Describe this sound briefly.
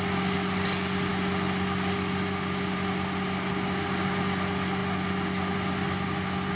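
Heavy diesel construction machinery running steadily at a constant engine speed.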